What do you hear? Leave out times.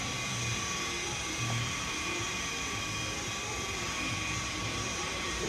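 Electric rotary polisher with a wool buffing pad running steadily, a constant motor whine as the pad buffs a plastic headlamp lens during headlamp restoration.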